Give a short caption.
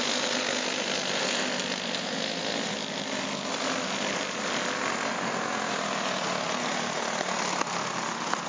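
Several racing go-kart engines running hard together, a buzzing whine that rises and falls in pitch as the karts accelerate and pass.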